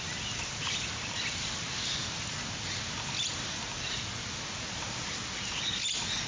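Outdoor ambience: a steady low rumble with a few faint, brief bird chirps scattered through it, the loudest near the end.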